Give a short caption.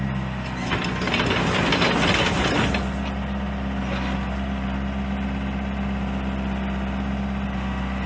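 Doosan DX55-9C mini excavator's diesel engine running steadily while the boom and arm move.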